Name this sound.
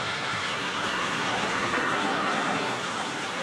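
freight train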